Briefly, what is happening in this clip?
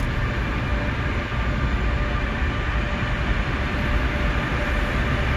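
Steady low rumble of tyres and engine heard inside a moving car's cabin.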